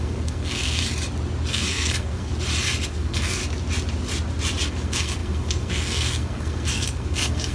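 Fatip Piccolo open-comb safety razor scraping through lathered stubble in a quick, irregular run of short, faint strokes during a cleanup pass.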